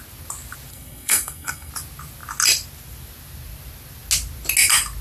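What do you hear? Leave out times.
Plastic lip gloss tubes being opened and closed: sharp clicks and pops as the applicator wands are pulled out of and pushed back into their tubes, about five in all, with small sticky ticks in between.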